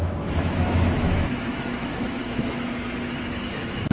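Steady mechanical hum of airport machinery heard from inside a jet bridge. A low drone gives way about one and a half seconds in to a somewhat higher steady tone.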